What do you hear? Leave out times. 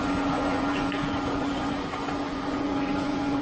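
Concrete pump truck running steadily, a constant engine-and-hydraulic drone with an unchanging hum, while concrete is pumped through the boom hose.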